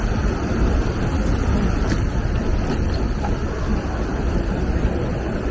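Wind rushing over the microphone of a camera carried on a moving bicycle: a steady, even low rumble with no speech.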